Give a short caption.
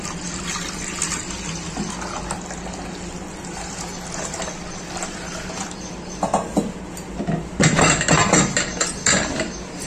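Water pouring and splashing into an aluminium pressure-cooker pan of lentils.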